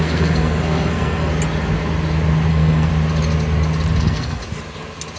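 An engine running steadily at idle, a low hum that drops away about four seconds in. A few faint light clinks of a metal spoon and fork picking through grilled fish.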